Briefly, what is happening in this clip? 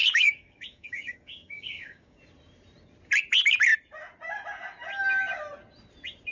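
Red-whiskered bulbul singing.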